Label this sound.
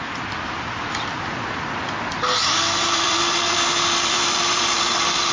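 glass cutter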